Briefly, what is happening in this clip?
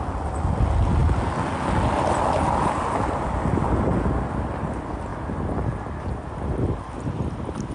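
Street ambience on foot.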